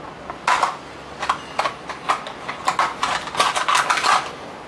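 Plastic canopy of a Walkera V200D01 RC helicopter being pulled off its mounts on the frame and handled: a string of sharp clicks and rattles, the loudest about two-thirds of a second in.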